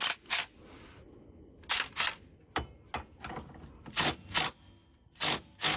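DeWalt cordless driver running the rear axle nut onto a Honda CR-V's new wheel hub in short trigger bursts, about ten of them, mostly in pairs a third of a second apart, snugging the nut before it is torqued by hand.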